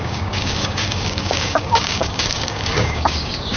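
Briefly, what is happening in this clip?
Domestic hens clucking, with scattered light knocks.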